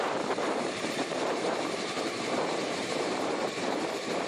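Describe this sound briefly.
Motor-scooter ride.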